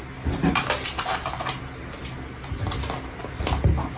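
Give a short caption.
Small mini kitchen toy pieces being handled: scattered light clicks and taps.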